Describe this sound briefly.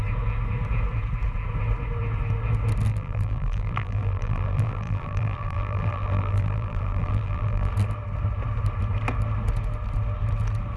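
Wind buffeting and road rumble on a handlebar-mounted camera on a road bike moving at about 20–24 mph. A steady hum from the chain and tyres runs underneath, with scattered sharp clicks and rattles.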